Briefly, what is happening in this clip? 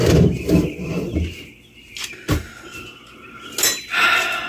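Dishes being washed by hand in a kitchen sink.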